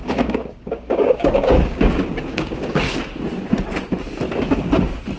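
Long cardboard rifle box being handled and opened: irregular taps, knocks and scraping of cardboard, ending in a hissing rub as the lid is pulled up.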